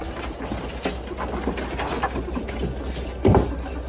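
Light clicks and rattles of wooden cage frames and wire mesh as raw meat is handed out to ferrets, with one louder thump about three and a half seconds in.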